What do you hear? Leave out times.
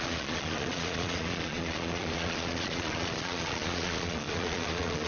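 Freight cars rolling past on jointed track, wheels clicking over the rail joints.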